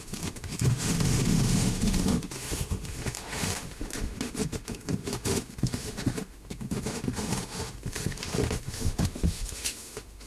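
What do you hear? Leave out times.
A cardboard shipping box being cut open and handled: a box cutter slitting packing tape, with cardboard flaps and packing scraping and rustling and irregular knocks.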